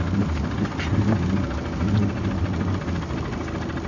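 A small boat's motor running slowly in forward gear, a steady low hum that rises and falls a little.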